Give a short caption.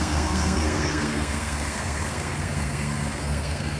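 HO scale model freight train running past, pulled by CP F7 A and B diesel units: a steady rumble of metal wheels on the rails with a low, even hum.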